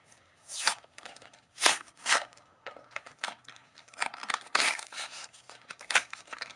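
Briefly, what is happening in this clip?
Cardboard-and-plastic blister pack of a die-cast toy car being torn open by hand: a string of irregular rips, crinkles and sharp clicks.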